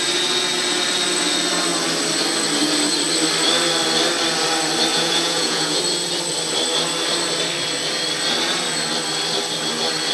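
Hobbyking X4 quadcopter hovering, its four electric motors and propellers giving a steady buzzing whine that wavers slightly in pitch as the throttle is worked.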